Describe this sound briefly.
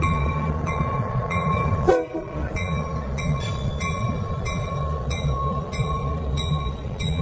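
Diesel switcher locomotive and a train of boxcars rolling slowly past.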